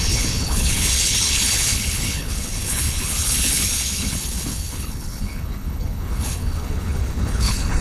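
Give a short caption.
Freight cars of a long CSX manifest train rolling past, a steady rumble of steel wheels on rail with thin, high-pitched wheel squeals coming and going.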